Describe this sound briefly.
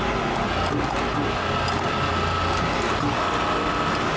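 Hydraulic cutting machine's pump running steadily under load as it cuts through a copper transformer coil, with scattered sharp cracks and snaps.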